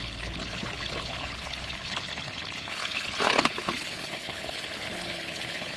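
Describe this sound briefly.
Whole stingray deep-frying in oil in a wok, a steady sizzle.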